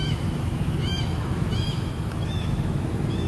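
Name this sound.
animal call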